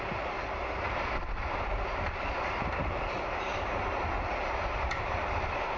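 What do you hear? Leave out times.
Subway train running, heard from inside the car: a loud, steady rumble and rushing noise of the moving car on the track.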